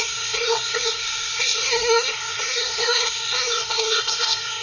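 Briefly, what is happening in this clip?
Handheld rotary tool running at high speed with a small abrasive sanding bit held against carved wood, a steady high whine that wavers slightly in pitch as the bit is pressed in and eased off while rounding and smoothing the wood.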